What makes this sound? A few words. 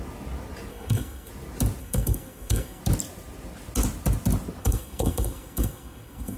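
taps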